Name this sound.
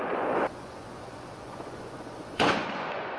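gunshot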